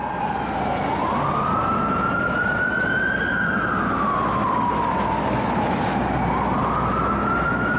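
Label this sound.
siren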